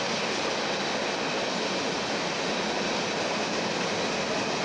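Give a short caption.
Freight train of covered hopper cars rolling past on the rails: a steady, continuous noise of wheels on track.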